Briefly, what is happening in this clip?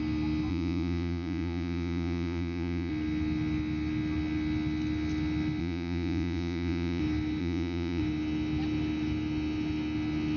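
Airliner jet engines droning steadily as heard inside the cabin during the climb after takeoff: a loud, unchanging hum with one strong low tone and fainter steady whines above it.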